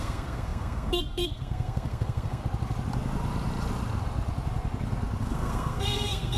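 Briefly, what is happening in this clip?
Riding through traffic on a motor scooter: a steady low engine-and-wind rumble on the microphone.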